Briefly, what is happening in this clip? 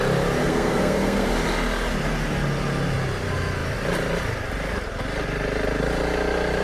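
Honda CRF300 Rally's single-cylinder engine running steadily as the motorcycle rides at low speed along a dirt track and through a short railway tunnel.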